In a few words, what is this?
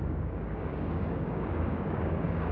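aircraft engine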